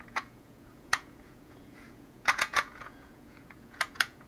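Umarex Heckler & Koch USP spring airsoft pistol being handled, its plastic slide and trigger parts giving sharp clicks and clacks: single clicks early on, a quick run of three around the middle, and two more near the end.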